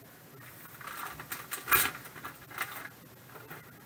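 Hard plastic graded-card cases (PSA slabs) being handled: a few faint clicks and scrapes as one is set on a stand and the next is picked up, the loudest about two seconds in.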